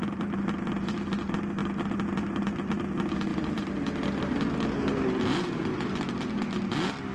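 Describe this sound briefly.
Pro stock race snowmobile's two-stroke engine idling steadily.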